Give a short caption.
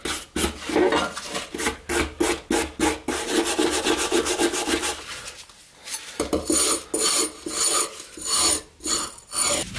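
Rust being scraped off an old knife by hand.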